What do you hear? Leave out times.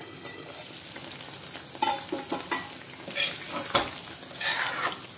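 Thick mushroom masala gravy sizzling on a low flame in a metal kadhai.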